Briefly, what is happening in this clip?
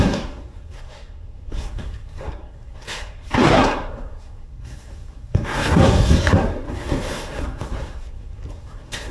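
Thunks, clatter and scraping of a plastic storage tote and old car parts being moved and rummaged through, in an irregular string with several sharper knocks.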